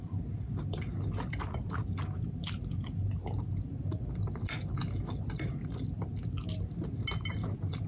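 A person chewing a mouthful of green beans: quiet, steady mouth sounds with many small wet clicks and a couple of sharper clicks about four and a half seconds in and near the end.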